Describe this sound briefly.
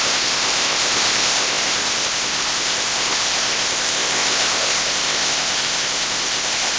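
Dry-ice blasting nozzle giving a steady, loud, high hiss of compressed air and dry-ice pellets.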